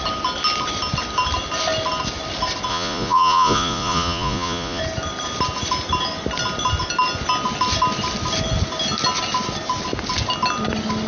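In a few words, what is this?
livestock bell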